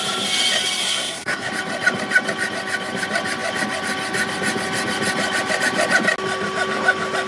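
Hand sawing through a dry tree stump with a wooden frame saw: quick back-and-forth strokes rasping through the wood, with the texture sharpening about one and a half seconds in.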